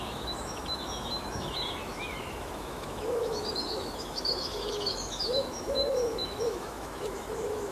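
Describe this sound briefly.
Small songbirds chirping and twittering in quick high calls throughout.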